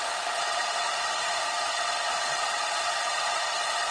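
SawStop 1.75 hp table saw running steadily, a constant whirring with a faint steady whine, as the crosscut sled carries a board toward the blade.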